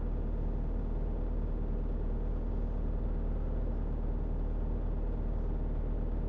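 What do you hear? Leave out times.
A vehicle engine runs steadily with a deep, even hum.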